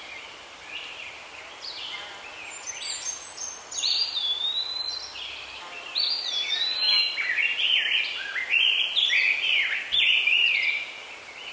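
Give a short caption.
Birds calling and singing over a faint steady hiss: short high chirps and a repeated swooping whistle.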